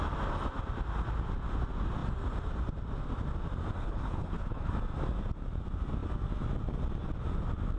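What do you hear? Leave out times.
A car driving at speed: steady tyre and road noise and wind rushing over a microphone mounted low on the car's side beside the front wheel.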